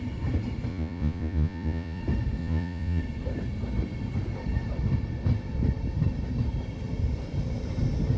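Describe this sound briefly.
A train running through a station, its wheels clacking over the track.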